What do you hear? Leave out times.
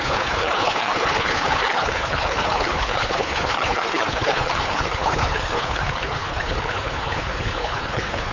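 Pool water features splashing.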